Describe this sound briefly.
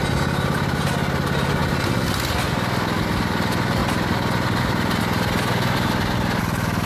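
A 10 hp single-cylinder air-cooled petrol engine running steadily, with fast regular firing pulses.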